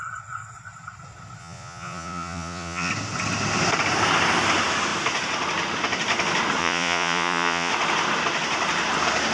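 CC 300 diesel locomotive approaching and passing close by, its engine getting louder until it goes by about two and a half seconds in. The passenger coaches then roll past with a steady noise of wheels on the rails.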